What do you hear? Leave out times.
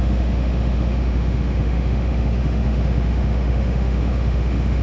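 An engine running steadily with a deep, even drone, most likely the motor driving the pump that draws water out of the shrimp pond through its large pipe.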